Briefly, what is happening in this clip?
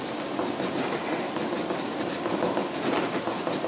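Writing by hand on paper: continuous scratching of the writing tip across the page, with a few light taps.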